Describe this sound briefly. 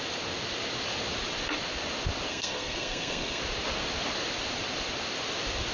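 Strong gale wind rushing steadily against the tent, with a few light clicks and knocks from handling a bottle and cup on the table.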